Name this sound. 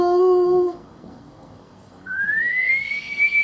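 whistling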